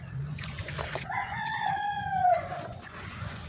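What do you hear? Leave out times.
Water sloshing in a plastic basin as hands knead and crumble wet clay, over a steady low hum.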